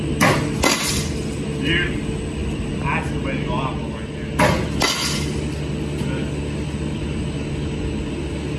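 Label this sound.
softball bat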